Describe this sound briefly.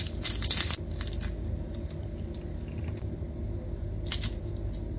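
Crisp, many-layered homemade baklava crunching.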